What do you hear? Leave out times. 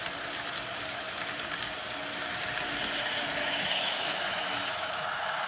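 HO scale model train running on its track.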